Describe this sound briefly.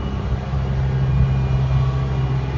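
Farm tractor's diesel engine running as it drives past.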